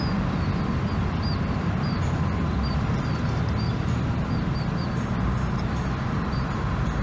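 Passenger train's carriages rolling away, a steady low rumble of the train on the track. Small birds give short high chirps over it every second or so.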